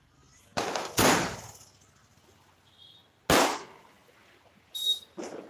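Diwali sky shot firework going off: a sharp, loud bang about half a second in as it launches, then a second bang about two and a half seconds later as it bursts overhead. A faint crackle follows near the end.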